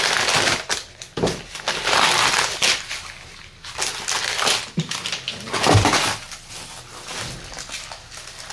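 Plastic packaging and gift wrap crinkling and rustling in irregular bursts as packages are unwrapped by hand, with a dull thump about five and a half seconds in.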